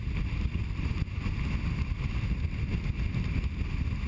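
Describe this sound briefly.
Steady road and wind noise of a car driving at highway speed, mostly deep and unbroken, heard from inside the vehicle.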